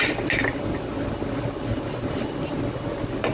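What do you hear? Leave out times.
Steady background hum with a few light clicks as small drill parts are handled.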